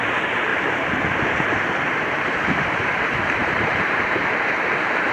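Shallow river running over stony riffles: a steady rush of water.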